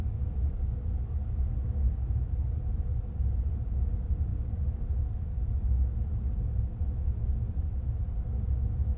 Unnamed Road, Formazza VB, Italy - Hydroelectric Plant Air Conduit Drone
Drone coming from a man-made structure along the steep slope of the mountain, to help ventilation in underground conduits. Recorder sitting in thick grass, the rustling of wind in the grass can be heard, along with some voices coming from the trail below. Recorded with an Olympus LS-14